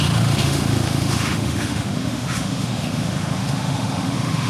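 Low engine hum of a passing motor vehicle, fading over the first second or two and then carrying on faintly, with a few faint short clicks.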